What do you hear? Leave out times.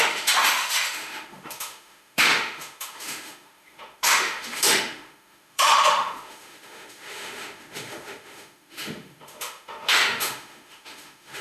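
Repeated banging and knocking from demolition of a wooden ceiling, as its boards and battens are struck and pulled down, each blow ringing on briefly in the stripped room.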